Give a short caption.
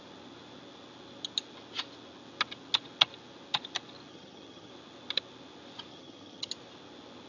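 Computer keyboard keystrokes and mouse-button clicks in short, sparse sets over a faint steady hiss.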